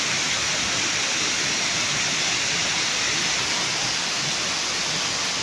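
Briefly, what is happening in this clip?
Waterfall: water pouring over a stepped stone weir and splashing onto the rocks below, a steady rush that stays the same throughout.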